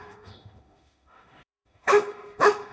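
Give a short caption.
A dog barking in pairs, woof-woof.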